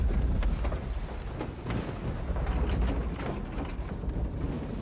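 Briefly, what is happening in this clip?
Airliner cabin noise in turbulence: a deep, steady rumble that starts abruptly.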